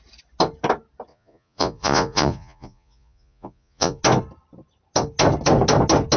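A pointed steel awl scraping and gouging at a corrugated asbestos-cement slate sheet to wear a hole through it. It comes in groups of short, sharp strokes with pauses between, and a fast run of strokes past the middle.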